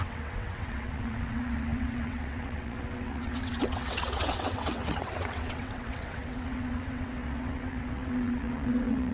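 A mirror carp of about 22 lb splashing in the shallow lake margin as it is released, a short burst of splashing about three and a half seconds in lasting a second or two. A steady low hum and a low rumble run underneath.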